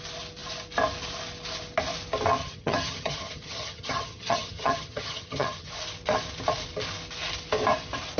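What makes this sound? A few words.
stirring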